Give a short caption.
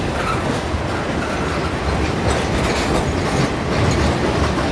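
Loaded freight flatcars rolling past at steady speed: a continuous rumble of steel wheels on rail, with repeated clicks and knocks as the wheels cross rail joints.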